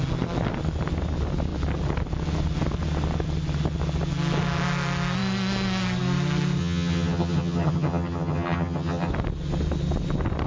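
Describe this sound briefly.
XAircraft Super X quadcopter's electric motors and propellers humming loudly from on board, the pitch shifting and wavering as the motors change speed, over a steady high-pitched whine.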